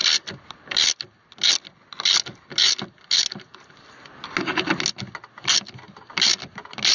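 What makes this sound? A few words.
ratchet wrench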